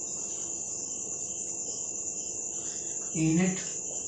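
A steady high-pitched trill runs without a break, with a fainter steady tone beneath it. About three and a half seconds in there is a short voiced murmur.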